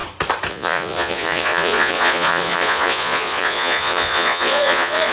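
A small group clapping together. The clapping starts just after the beginning and keeps on, with voices faintly under it.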